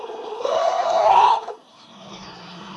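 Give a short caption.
An FPV quadcopter's Brotherhobby UC 2207 1750KV brushless motors and props whine in flight.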